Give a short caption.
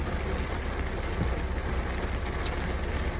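Steady rain falling on a car's roof and windows, heard from inside the cabin, with a constant low rumble underneath and a few faint ticks.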